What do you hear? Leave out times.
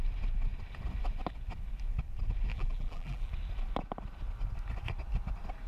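Wind buffeting the microphone as a bicycle is ridden along a paved road, a steady low rumble, with the bike rattling and clicking over the asphalt.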